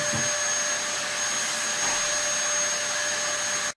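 A steady machine whoosh with a few faint steady whining tones running through it, like a running vacuum cleaner or similar motor-driven household appliance; it cuts off abruptly near the end.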